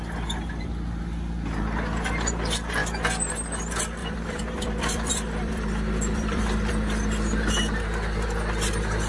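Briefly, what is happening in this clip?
Diesel engine of a Komatsu D20P crawler bulldozer running steadily under work, with frequent sharp clicks and clanks.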